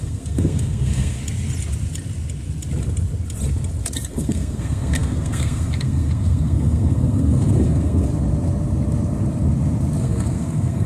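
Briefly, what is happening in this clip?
Car driving on wet streets, heard from inside the cabin: a steady low rumble of engine and tyres on wet pavement.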